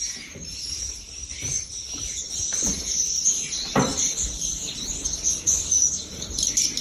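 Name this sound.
swiftlet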